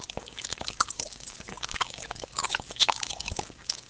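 Close-miked biting and chewing of honey jelly: many sharp crackles and crunches of its sugary crust, mixed with wet, squishy sounds of the soft jelly.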